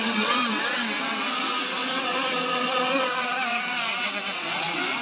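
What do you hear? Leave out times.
Several radio-controlled racing powerboats running at full speed on the water, their motors making overlapping pitched whines that rise and fall as the boats pass by.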